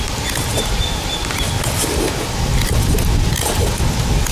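A knife whittling the end of a wooden branch to crown an improvised tent stake: irregular small scrapes and clicks as the blade shaves off wood.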